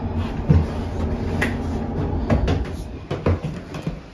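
Several soft knocks and thumps scattered over a few seconds, above a faint low rumble, fading away near the end.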